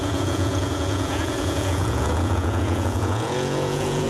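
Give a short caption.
Two drag-racing cars' engines rumbling loudly at the starting line.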